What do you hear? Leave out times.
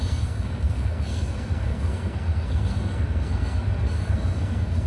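A Union Pacific manifest freight train's cars rolling past in a steady low rumble.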